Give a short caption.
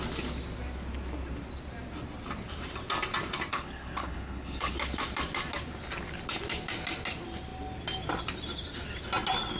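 Carrots being grated by hand on metal graters.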